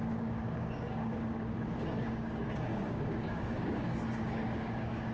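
Running noise heard inside a JR Kyushu 811-series electric multiple unit motor car: a steady rumble of wheels on rail, with the self-ventilated traction motors growling at a steady pitch as the train travels at speed.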